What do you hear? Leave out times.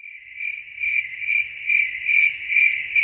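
Insect chirping, cricket-like.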